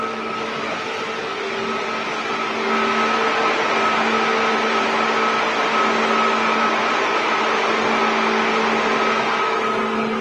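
205 series electric train running at speed: steady rolling noise with several steady humming tones, growing louder about two and a half seconds in and then holding steady.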